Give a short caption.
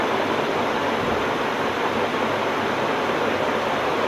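A steady hiss of background noise with no distinct events.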